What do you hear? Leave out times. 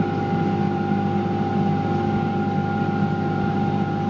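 Boeing 777-200ER's Rolls-Royce Trent 892 jet engines running at takeoff thrust, heard from inside the cabin: a steady loud engine noise with several high fan tones over a low rumble from the takeoff roll.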